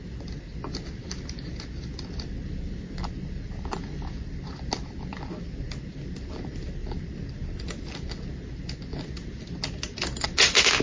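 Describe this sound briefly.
Scattered small clicks and taps of an RC car's wheel and its hub hardware being handled and fitted by hand.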